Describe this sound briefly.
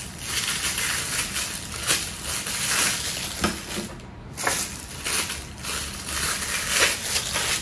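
Plastic packaging crinkling and rustling in repeated bursts as accessories are unwrapped.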